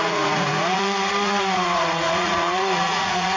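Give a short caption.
Chainsaw running at high revs while cutting cherry tree limbs, its pitch sagging under load in each cut and recovering again and again.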